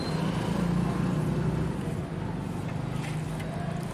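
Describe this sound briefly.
Steady street traffic noise with a vehicle engine running nearby: a low hum under a broad hiss.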